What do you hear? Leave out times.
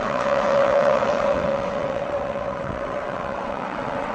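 Twin rear-mounted General Electric CF34 turbofans of a Bombardier (Mitsubishi) CRJ-900LR jet rolling past on the runway.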